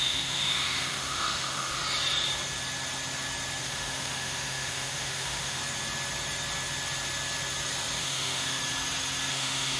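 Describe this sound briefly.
Mori Seiki MV-40M vertical machining center running, with a steady low hum.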